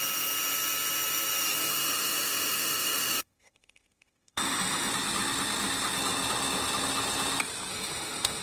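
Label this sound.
power tool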